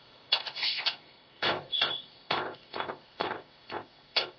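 Metal spatula pressing and scraping an egg paratha against a flat tawa to crisp it, a short rasping stroke about twice a second.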